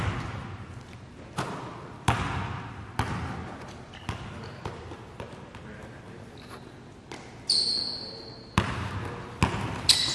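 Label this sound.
basketball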